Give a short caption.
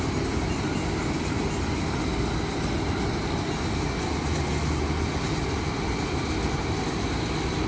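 Crop Star NSG 930 combine harvester running steadily while it cuts and threshes a standing rice crop: a continuous, loud drone of engine and machinery.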